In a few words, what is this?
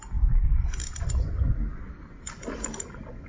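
fishing reel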